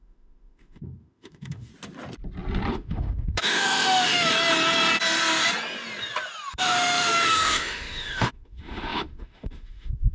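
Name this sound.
circular saw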